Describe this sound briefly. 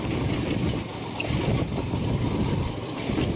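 Yamaha FZ V3 motorcycle's single-cylinder engine running while the bike is ridden along a dirt track, the sound surging and dipping irregularly.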